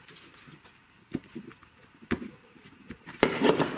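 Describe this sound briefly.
Irregular clinks, knocks and scrapes of metal parts and tools being handled, with no motor running.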